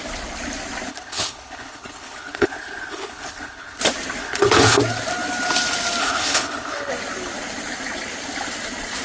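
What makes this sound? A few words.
knocks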